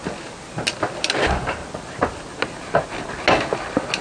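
Scattered clicks and light knocks of metal hand tools being handled and sorted through, with one louder knock about three and a half seconds in.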